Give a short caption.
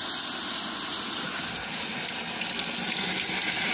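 Water from a hose spraying onto the car.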